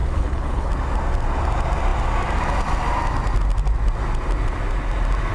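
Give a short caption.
Steady low road and engine rumble of a moving car, heard inside the cabin through a dashcam microphone.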